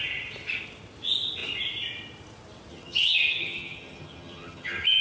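Red-whiskered bulbul singing a run of short, warbled phrases with pauses between them.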